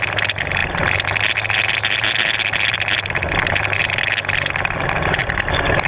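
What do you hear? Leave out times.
Kymco 250 sport quad's engine running steadily while riding along a rutted dirt track, heard close up from a camera mounted on the quad, mixed with the rushing noise and rattle of the ride.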